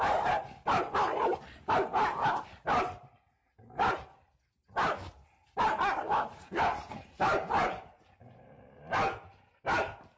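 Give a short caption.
A small dog barking in quick runs of sharp barks at a rooster it is facing off with.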